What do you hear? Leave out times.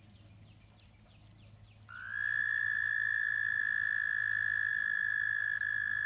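A male toad's mating trill: a long, steady, high trill held on one pitch.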